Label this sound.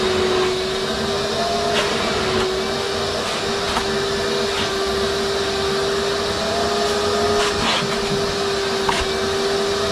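vacuum cleaner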